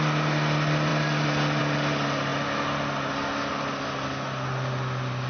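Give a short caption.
Suzuki off-road 4x4's engine running as it drives away along a muddy forest track, its note fading steadily with distance.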